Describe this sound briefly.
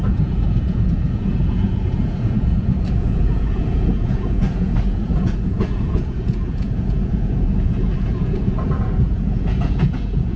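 Passenger train coach running at speed: a steady low rumble with scattered clicks from the wheels on the rails.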